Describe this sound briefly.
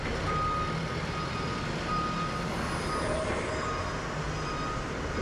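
Engine running steadily.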